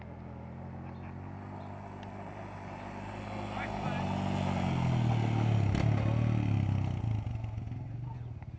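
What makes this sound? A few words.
quad bike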